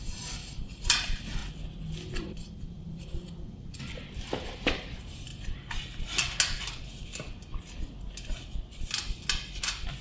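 Ceramic wool insulation being packed into a steel tank by gloved hands: faint, irregular crackling and crunching of the fibre blanket, with many sharp little ticks and scrapes.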